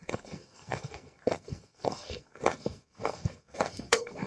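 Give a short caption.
Footsteps of a hiker walking down a mountain trail, an uneven run of short scuffs and steps with small gaps between them.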